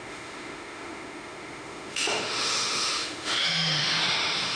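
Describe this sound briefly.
A woman's wordless reaction of disgust.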